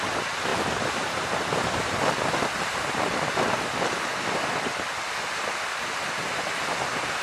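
The River Suir in flood, a steady loud rush of fast floodwater churning through rapids and under the arches of a stone bridge, with wind buffeting the microphone in gusts.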